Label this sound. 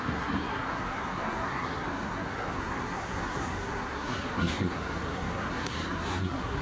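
traffic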